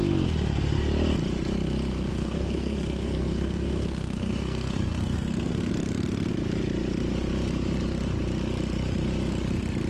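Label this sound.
dirt bike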